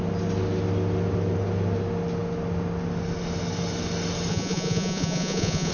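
A steady low hum under faint hiss, and from about three seconds in a breathy hiss of air blown through a drinking straw.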